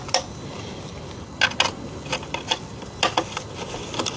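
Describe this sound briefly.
Irregular sharp clicks and light taps from hand tools working the small screw of a motorcycle exhaust clamp.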